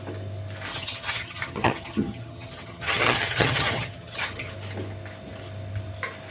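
Crisp ladyfinger biscuits being handled and set down in a glass dish: light dry clicks and scrapes, with a louder crunchy rustle about three seconds in.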